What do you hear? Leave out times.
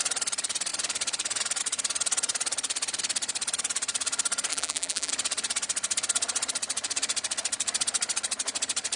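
Robotic hand-tufting gun running, its needle driving yarn into the backing cloth with a rapid, steady mechanical rattle.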